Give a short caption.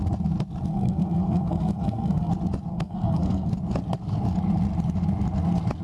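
Kick scooter wheels rolling over a concrete driveway, a steady rumble picked up through a camera mounted on the scooter itself, with a few sharp clicks as the wheels cross joints or bumps in the pavement.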